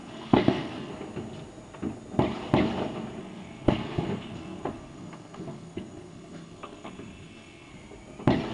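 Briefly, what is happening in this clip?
New Year's Eve fireworks bursting at a distance.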